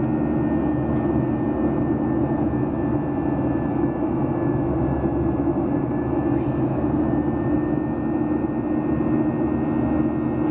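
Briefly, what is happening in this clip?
Boeing 737 airliner's jet engines running at climb power, heard inside the cabin as a steady roar with a low, even hum.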